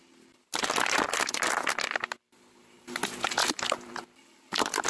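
A car tyre rolling over and crushing small objects, making dense crackling and crunching. It comes in three separate bursts with abrupt silent gaps between them.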